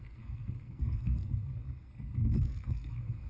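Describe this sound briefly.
Sculling strokes in an open-water rowing boat.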